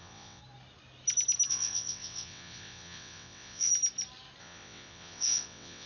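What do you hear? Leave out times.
A caged murai air singing in short, separate phrases: thin high whistles run into quick trains of ticks, with a few loud harsh buzzy notes between them.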